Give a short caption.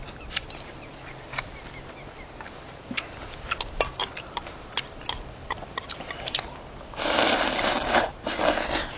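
Close-up eating sounds.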